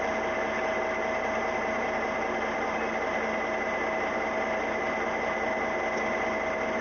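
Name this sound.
truck engine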